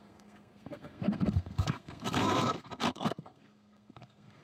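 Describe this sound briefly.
Handling noise.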